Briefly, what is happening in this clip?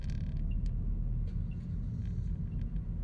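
Steady low rumble of a car's engine and tyres heard from inside the cabin while driving.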